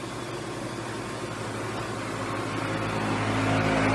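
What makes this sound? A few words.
motor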